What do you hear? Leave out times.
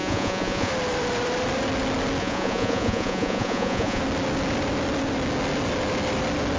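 ZMR250 mini quadcopter's motors and propellers humming, recorded on board, very loud and distorted. The hum holds a steady pitch that wavers slightly up and down with the throttle, over a constant rushing noise.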